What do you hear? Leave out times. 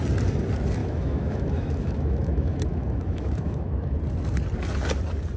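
Steady low rumble of noise on a body-worn microphone while a plastic crate is carried, with a few faint clicks.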